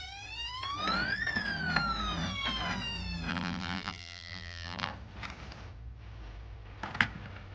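A police siren wail: one smooth tone that rises for about a second and a half, then falls slowly over the next few seconds. A sharp knock follows near the end.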